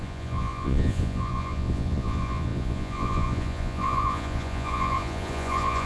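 A vehicle's reversing alarm beeping at an even pace, a little more than once a second, over the low running of diesel dump truck engines as a Hino Ranger dump truck drives up close.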